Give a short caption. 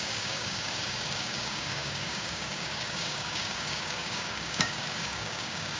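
Butter sizzling steadily under a slice of bread frying in a nonstick pan, slowly fading.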